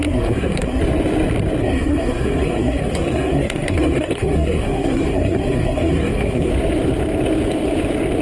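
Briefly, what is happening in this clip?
Steady rumble of wind buffeting the microphone of a camera carried on a moving bicycle, mixed with tyre and road noise. A few sharp clicks or knocks break in now and then.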